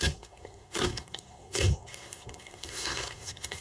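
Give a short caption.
Thick slime being kneaded and stretched by hand, with a wet crackling and several sharp pops.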